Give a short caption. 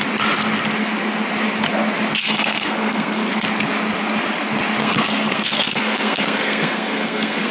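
Dog paws scuffing and crunching on pea gravel and flagstones while a dog jumps and bites at a braided rope tug toy, the rope rustling.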